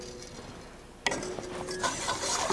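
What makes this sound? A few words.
whisk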